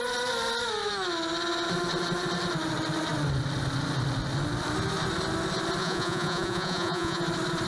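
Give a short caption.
ImmersionRC Vortex 250 FPV racing quadcopter's brushless motors and propellers whining.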